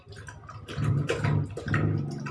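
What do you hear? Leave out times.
A Rottweiler lapping water from a plastic bucket.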